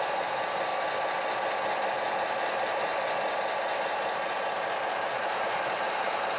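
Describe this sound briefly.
Steady, dense mechanical rattle of running RC construction models, their small motors and gearing working together.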